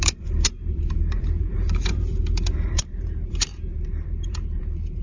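Steel ratchet strap buckle clicking and clacking as its handle is worked back and forth to release a tightened strap: a handful of sharp metal clicks at irregular intervals, over a steady low rumble.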